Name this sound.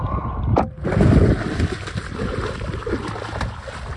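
water splashing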